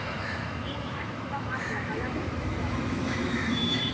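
Steady low rumble of outdoor background noise with faint, indistinct voices, and a thin high tone starting near the end.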